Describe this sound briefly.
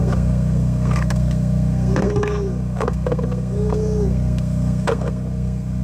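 A steady low motor-like hum with a slow pulse, with a few sharp clicks and several short, even-pitched tones over it.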